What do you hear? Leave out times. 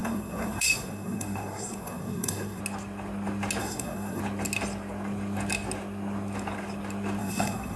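Front-loading washing machine in its wash cycle: the drum motor hums steadily while the wet laundry tumbles.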